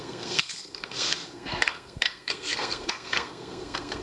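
Steel parts of a Uk vz. 59 machine gun scraping and clicking together as the pistol grip assembly is worked onto the receiver: a run of short metallic clicks and rubs.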